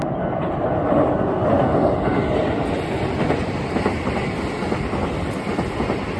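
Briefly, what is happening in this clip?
Keihan 2400 series electric train passing close by at speed.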